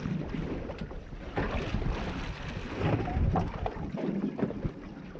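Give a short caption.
Wind buffeting the microphone over water sloshing against a boat's hull, with scattered knocks and clatter of gear on the deck.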